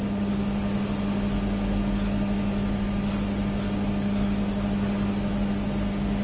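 Steady low electrical hum under a constant hiss, with two faint high-pitched whines; it does not change.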